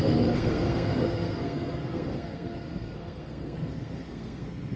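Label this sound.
passenger train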